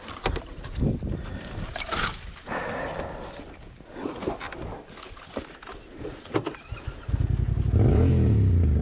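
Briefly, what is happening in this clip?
Scattered knocks and scrapes.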